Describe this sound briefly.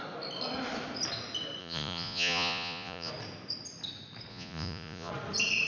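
Basketball game sounds in a large gym: the ball bouncing on the hardwood floor, sneakers squeaking in short high chirps, and players calling out indistinctly, all with the hall's echo.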